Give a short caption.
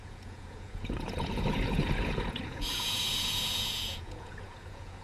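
Scuba diver breathing through a regulator, heard underwater.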